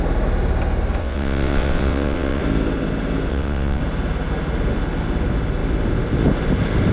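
Inboard diesel engine of a Valiant 40 sailboat running steadily while motoring, a low, even hum.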